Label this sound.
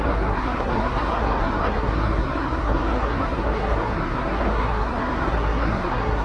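crow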